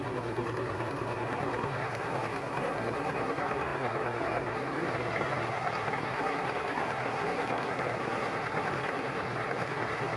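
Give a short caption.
1954 Fordson Major's four-cylinder diesel engine idling steadily.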